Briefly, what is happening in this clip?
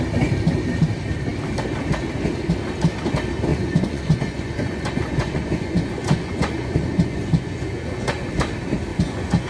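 Passenger coaches of an express train rolling past, their wheels clattering over the rail joints in a continuous run of sharp clicks over a steady rumble.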